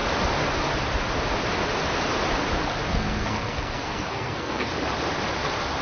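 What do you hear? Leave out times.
Small sea waves washing against a rocky shoreline, a steady hiss of water that swells and eases, with wind rumbling on the microphone.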